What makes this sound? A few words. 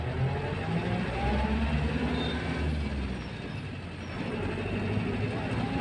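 motor vehicle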